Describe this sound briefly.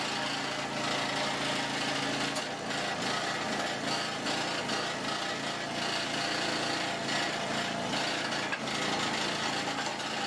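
Gas engine of a 25-ton hydraulic log splitter running steadily while it splits black locust firewood, with a few sharp knocks over the engine noise.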